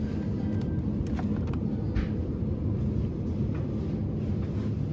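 A steady low rumble with a faint hum, broken by a few light clicks in the first half.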